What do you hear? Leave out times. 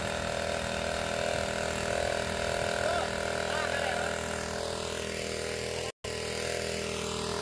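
Small outboard boat motor running with its propeller under creek water, rigged to drive a water pump.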